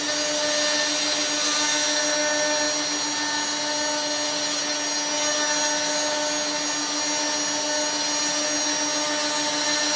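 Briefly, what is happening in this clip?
CNC router's HSD electric spindle running at a steady high pitch while its cutter mills a wooden block, with the hiss and rasp of the cut over it.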